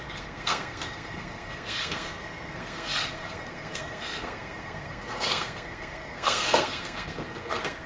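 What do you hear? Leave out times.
Paper rustling and crinkling in irregular bursts as a steamed bundle of hand-painted silk is unrolled from its paper wrapping by hand.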